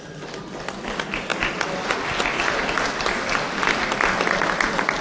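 Audience applauding, starting faint and building up from about half a second in to a fuller round of clapping.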